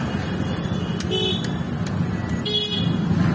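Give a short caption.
City road traffic running past, a steady rumble.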